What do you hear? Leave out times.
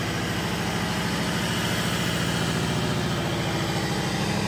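Ford pickup's engine revved and held under load while trying to drive the stuck truck camper out of soft sand on aired-down tyres.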